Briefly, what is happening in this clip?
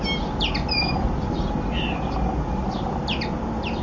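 Common linnet singing: a loose twittering run of short chirps and downward-sweeping whistled notes, in phrases broken by short pauses.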